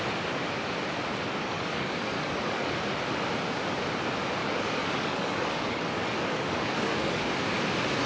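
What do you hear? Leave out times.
Ocean surf: a steady, unbroken wash of noise that swells a little and falls back.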